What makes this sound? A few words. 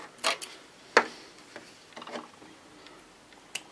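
sewing machine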